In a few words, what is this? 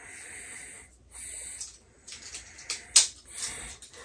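breathing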